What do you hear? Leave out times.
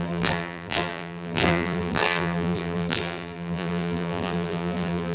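Cleaver chopping on a thick round wooden chopping board.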